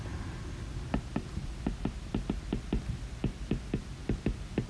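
Stylus tip tapping and clicking on a tablet's glass screen during handwriting: a quick, irregular run of light clicks, about three or four a second, starting about a second in.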